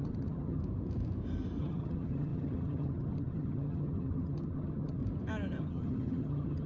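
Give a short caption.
Road and engine noise inside a moving car's cabin: a steady low rumble.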